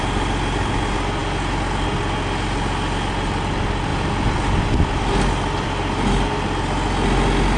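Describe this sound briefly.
Log truck's diesel engine running steadily while its grapple loader unloads logs, the engine swelling slightly a couple of times, with a few short knocks.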